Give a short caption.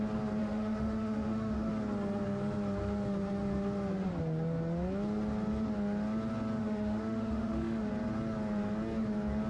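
Snowmobile engine running under throttle, its pitch rising and falling as the rider eases on and off.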